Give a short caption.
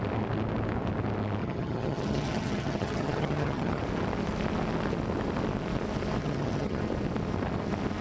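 Multirotor drone's motors and propellers running steadily, a loud buzzing drone with wind noise on the microphone, heard from the camera it carries.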